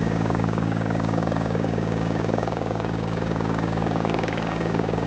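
Bell 412EPI helicopter running on the ground ahead of take-off, its twin turboshaft engines and four-blade main rotor turning at speed: a steady turbine hum under a fast, even rotor chop.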